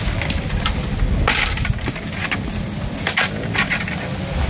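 Dry bamboo sticks cracking: a few sharp snaps, one about a third of the way in, two close together a little past halfway and one at the end, over a low rustle of dry bamboo litter.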